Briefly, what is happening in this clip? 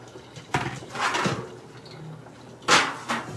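Intermittent kitchen handling sounds: a few sharp knocks and short bursts of splashing water.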